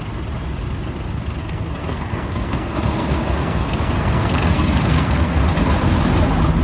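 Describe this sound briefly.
Class 37 diesel locomotive with its English Electric V12 engine running as it approaches at low speed.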